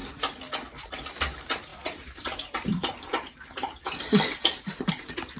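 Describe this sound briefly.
Two-week-old Nova Scotia duck tolling retriever puppies scrabbling and shuffling on a blanket in a plastic kiddie pool.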